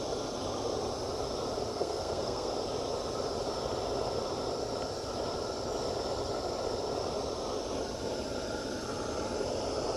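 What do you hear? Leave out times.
Hose-fed propane torch burning steadily, a constant rushing noise from its flame as it chars the cut ends of peeled logs.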